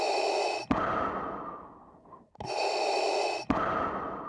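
Heavy, rhythmic breathing: a hissing breath of about a second cut off by a sharp click, then a longer breath that fades away, with the cycle repeating about every three seconds.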